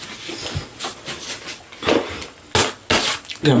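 Soft rustling as a fabric toiletry bag is handled, with two sharp knocks about a third of a second apart a little before three seconds in. A woman starts speaking near the end.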